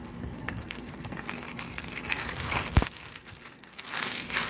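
Plastic shrink-wrap being torn and crinkled off a Blu-ray case, in rustling bursts, with one sharp click about three seconds in.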